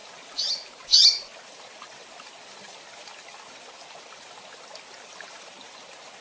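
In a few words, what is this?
seedeater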